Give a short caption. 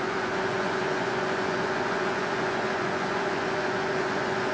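Ise Railway Ise III-type diesel railcar idling at a standstill: a steady engine drone with a constant hum.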